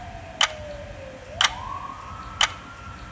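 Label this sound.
clock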